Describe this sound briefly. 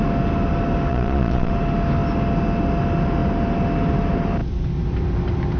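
John Deere S680 combine running, heard from inside the cab.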